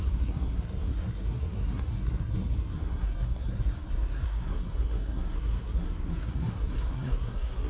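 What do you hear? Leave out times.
Freight cars of a manifest train (covered hoppers, a centerbeam flatcar and boxcars) rolling past: a steady, loud rumble of steel wheels on the rails.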